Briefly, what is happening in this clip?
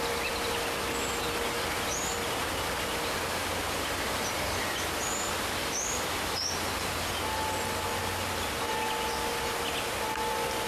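Countryside ambience: scattered short bird chirps over a steady background hiss.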